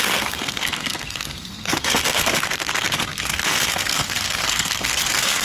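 Heavy rain drumming on a tent's fabric fly, a loud, dense crackling patter. It swells in suddenly just after the start, eases briefly about one and a half seconds in, then stays loud.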